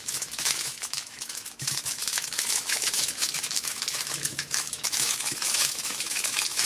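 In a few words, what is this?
plastic wrapper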